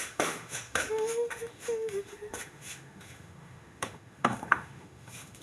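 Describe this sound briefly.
A phone being handled close to its microphone: a run of irregular clicks and taps from fingers and movement against the phone.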